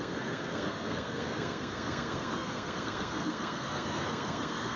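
Fast river water rushing over flat rock shelves and spilling down a small waterfall: a loud, steady rush.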